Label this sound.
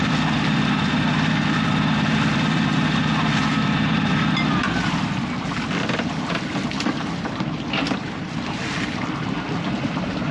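boat engine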